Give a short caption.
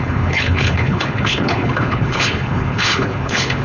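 Socket ratchet clicking in short, irregular bursts as it is swung back and forth to loosen bolts on a car's underbody transmission shield, over a steady low hum.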